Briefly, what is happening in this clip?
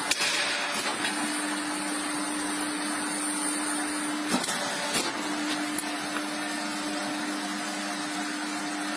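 CNC tube bending machine running while it bends tube: a steady motor hum with hiss, broken by a few sharp clicks and knocks from the bending head.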